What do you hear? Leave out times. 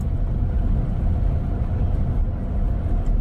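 Steady road and tyre rumble inside the cabin of a moving Tesla Model X, an electric car with no engine note, with a faint hum over the low rumble.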